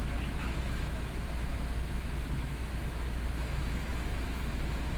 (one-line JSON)
{"title": "Beitou Station, Taipei - in the Station", "date": "2014-02-06 12:20:00", "description": "Walking in the Station, Binaural recordings, Zoom H4n + Soundman OKM II", "latitude": "25.13", "longitude": "121.50", "timezone": "Asia/Taipei"}